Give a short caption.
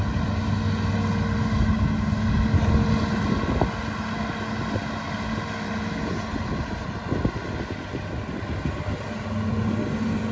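Hitachi ZAXIS 210LC long-reach excavator's diesel engine running.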